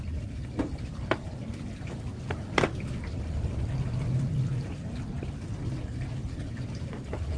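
Small sonokeling wood segments clicking and knocking lightly as they are set down and pushed together on a tabletop: a few sharp clicks in the first half, the loudest about two and a half seconds in, over a steady low hum.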